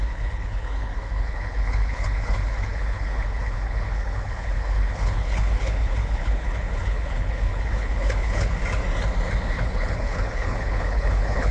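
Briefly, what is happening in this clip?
Two coupled ALCO WDM-3A diesel locomotives, each with a 16-cylinder ALCO 251 engine, pulling a passenger train out under power. There is a deep engine rumble with a steady high whine, and it grows louder as they draw near.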